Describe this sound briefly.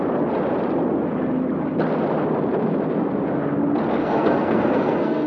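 Explosions from an air strike with bombs and rockets, heard as a continuous rumble.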